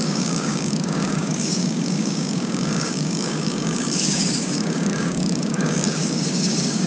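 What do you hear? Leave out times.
Kayak gliding on calm water: a steady low rush of water along the plastic hull, with faint light knocks.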